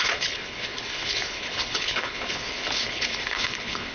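Paper pages of a handmade junk journal being turned and handled, giving soft rustles and a few crisp paper flicks, the sharpest cluster near the start.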